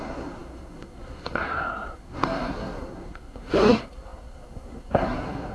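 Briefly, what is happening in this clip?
A man breathing hard: about six long breaths in and out.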